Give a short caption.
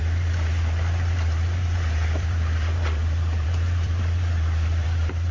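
Concrete boom pump truck's diesel engine running at a steady high speed while concrete is pumped through the hose, a loud constant low drone.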